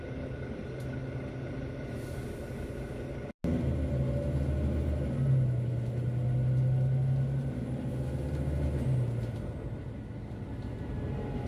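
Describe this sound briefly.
Inside a Volvo B9TL double-decker bus under way: the diesel engine drones over road rumble, swelling and easing as the bus accelerates and slows.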